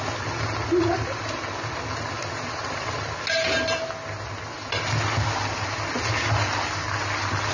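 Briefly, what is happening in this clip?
Macaroni and ketchup chicken gravy sizzling in a non-stick wok as they are mixed with a spatula, with a steady frying hiss. A few sharp knocks of the utensil on the pan.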